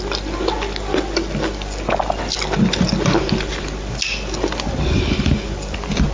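Close-miked eating of semolina fufu and efo riro by hand: wet chewing and mouth clicks, with fingers pinching the soft fufu. Scattered sharp clicks throughout, the loudest about four seconds in.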